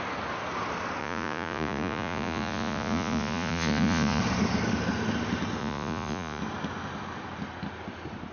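A vehicle passing close by, unseen: a steady mechanical rumble with a low hum swells to its loudest about three and a half seconds in, then fades as a high whine falls in pitch.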